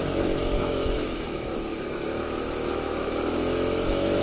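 Automatic scooter engine pulling up a steep climb. Its note sags in the first second and rises again near the end as the bike loses momentum on the broken road surface and picks up again.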